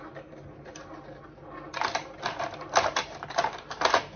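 Cricut cutting machine running as it cuts vinyl, a faint steady hum, with a series of sharp irregular clicks and clacks from about two seconds in.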